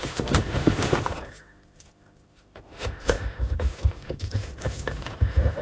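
Crinkled brown packaging paper rustling and crackling as a sheet is handled, a short pause, then softer rubbing and rustling as hands press a painted gel plate down onto the paper.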